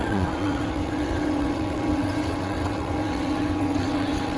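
Frigidaire countertop ice maker running with a steady hum that holds one even tone while it makes ice.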